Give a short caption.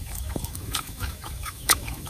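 A big spider being pulled apart and eaten.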